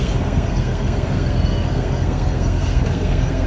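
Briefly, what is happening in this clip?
Steady low drone of a car ferry under way, with short high calls of gulls flying around the ship heard now and then.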